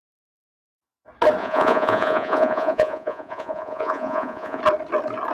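A wire whisk beating wet cake batter in a mixing bowl: a busy run of splashy scraping with sharp clicks of the wires against the bowl. It starts suddenly about one and a half seconds in, after dead silence.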